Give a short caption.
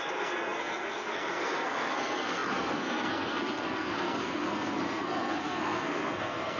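Boeing 757-200 airliner's jet engines at takeoff thrust as it rotates, lifts off and climbs away.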